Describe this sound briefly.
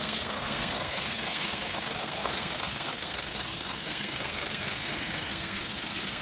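High-pressure water jet spraying against LED display strips.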